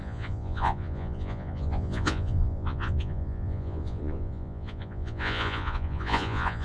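Puppy crunching dry kibble from a plate, a run of irregular crisp clicks and crunches that gets busier about five and a half seconds in.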